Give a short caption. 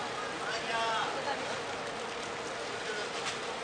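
Steady outdoor background hiss with a constant mid-pitched hum and faint, indistinct voices now and then.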